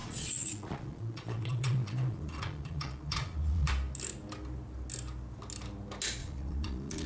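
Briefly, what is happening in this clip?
Small metal hand tools clinking: sockets rattled in a socket set and a socket wrench working a nut on a motorcycle engine.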